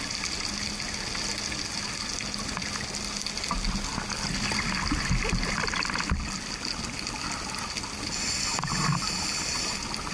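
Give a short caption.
Scuba breathing heard underwater.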